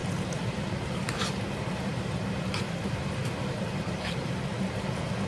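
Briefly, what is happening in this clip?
Spoon stirring thick, creamy macaroni and cheese in a stainless steel pan: soft wet squishing with a few light clicks of the spoon against the pan, over a steady low hum.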